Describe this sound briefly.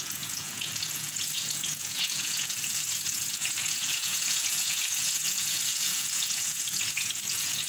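Gram-flour-battered stuffed chillies (chilli bajji) deep-frying in hot oil.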